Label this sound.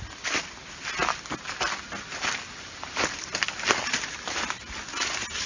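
footsteps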